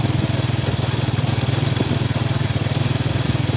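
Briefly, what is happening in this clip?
Honda Tiger's single-cylinder four-stroke engine running steadily as the motorcycle is ridden slowly over a rough dirt road.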